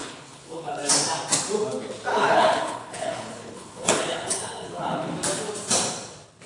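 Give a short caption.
Small three-phase induction motor switched on with a click and running with a steady electric hum and whine.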